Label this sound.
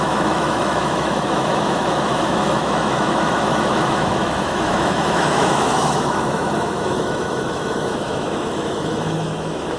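bus engine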